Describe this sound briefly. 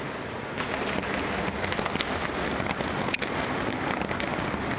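Fireworks going off.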